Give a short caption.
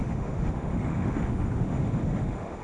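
Wind buffeting the camcorder's microphone: a low rumble that swells and fades in gusts.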